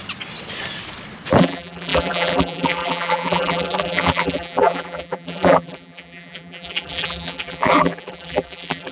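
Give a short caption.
Dry twigs and dead grass rustling, scraping and snapping against a body-worn camera as an animal pushes through a brushy thicket. Irregular sharp cracks stand out over the rustling.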